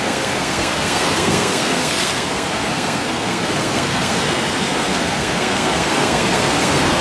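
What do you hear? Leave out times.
Ocean surf washing into a rocky cove, a continuous wash of breaking waves and foaming water over boulders.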